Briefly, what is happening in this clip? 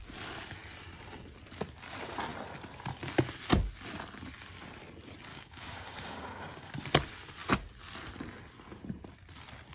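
A soapy sponge being squeezed by hand: irregular wet squelches and crackling pops of suds over a steady hiss.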